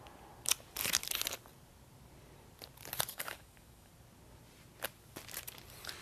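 Plastic-wrapped vinyl LP jackets being handled: faint crinkling and rustling of the plastic and cardboard in a few short bursts, with a brief tick near the end.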